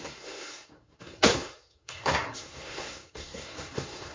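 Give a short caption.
Polystyrene foam packaging box being handled and pulled open: foam scraping and rubbing.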